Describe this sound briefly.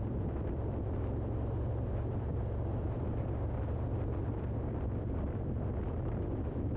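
Harley-Davidson Road Glide's V-twin engine running steadily at cruising speed, with wind rushing over the microphone.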